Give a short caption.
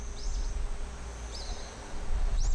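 Outdoor ambience: insects droning steadily at a high pitch.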